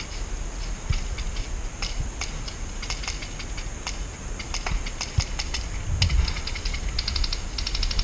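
Airsoft guns firing on the field: scattered sharp clicks of single shots, then two short rapid full-auto bursts about seven seconds in. A dull low thump comes just before the bursts.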